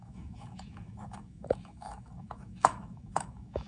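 Light handling noise and a few sharp little clicks of wooden popsicle sticks and a thin wooden stick being fitted and pushed together by hand, the loudest click just under three seconds in.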